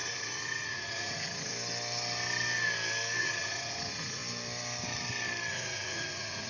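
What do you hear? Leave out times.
Canaris petrol brush cutter running at high speed while its trimmer head cuts grass. It makes a steady, loud engine drone that dips slightly a few times.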